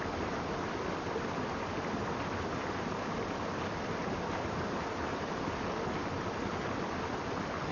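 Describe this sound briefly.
A small rocky brook rushing steadily over a low drop and riffles of stones.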